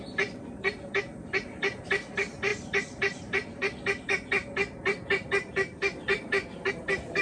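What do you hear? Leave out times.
Helmeted guineafowl cackling.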